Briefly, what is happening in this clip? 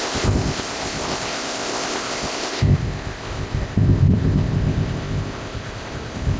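Outdoor noise with no clear single source: a steady, even hiss.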